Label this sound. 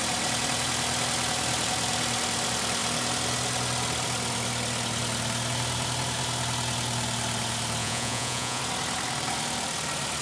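car engine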